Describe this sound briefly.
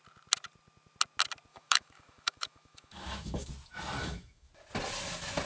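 Small metal vise parts clinking against a jar and each other.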